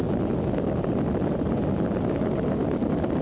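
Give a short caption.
Heavy wind and road rumble on the outside of a Harper sports car at racing speed, with its engine heard underneath.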